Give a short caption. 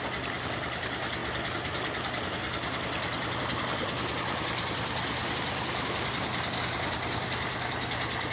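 Tubewell pump engine running steadily, with water gushing from the outlet pipe into the tank.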